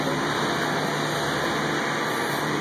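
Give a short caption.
Steady noise of road traffic from the street alongside, an even hiss with no single event standing out.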